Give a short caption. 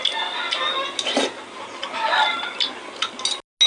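Chickens clucking and a rooster crowing, in several wavering calls, over close-up eating sounds: chewing noodles and sharp clicks of a spoon against a bowl.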